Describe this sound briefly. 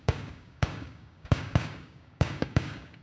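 Daytime fireworks bursting in the air.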